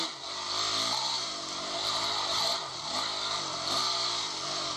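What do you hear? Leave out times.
Off-road dirt bike engine revving up and down again and again as the rider throttles and shifts along a twisty woods trail, heard from the rider's seat.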